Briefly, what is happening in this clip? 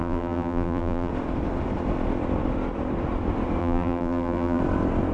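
Suzuki DRZ400 supermoto's single-cylinder four-stroke engine running under way.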